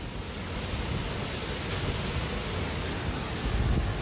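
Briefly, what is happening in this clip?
Cyclone-force wind blowing in a steady rush of noise and buffeting the phone's microphone with low rumbles.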